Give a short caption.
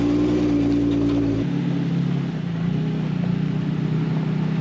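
Off-road 4x4 engines running at low speed as the vehicles crawl along a rough dirt trail.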